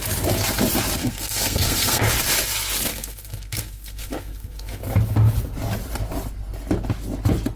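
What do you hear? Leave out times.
A drone's retail packaging being opened by hand: tearing and crinkling of wrap and cardboard with many small clicks.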